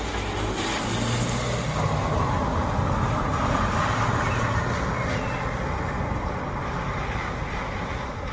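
Steady rain with a car driving past on the wet street. Its tyre hiss swells from about a second in, peaks midway and fades toward the end.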